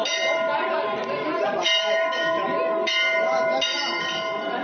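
A hanging temple bell rung by hand, struck about four times at intervals of roughly a second. Each strike rings on into the next, over a murmur of worshippers' voices.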